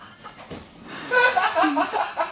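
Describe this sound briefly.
A person laughing hard in fits. There is a short lull.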